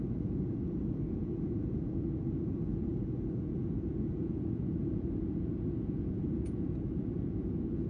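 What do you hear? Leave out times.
Steady low drone in the cabin of a Boeing 737-800 from its CFM56-7B turbofan engines and airflow.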